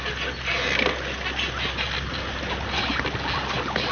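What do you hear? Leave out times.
Riding noise from a loaded touring bicycle: a steady rush of tyres and wind on the microphone, with many small crackles as of grit under the tyres.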